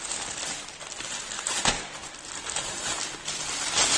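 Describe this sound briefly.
Fried instant noodles being eaten: faint chewing and slurping with a few sharp clicks, likely cutlery on the plate.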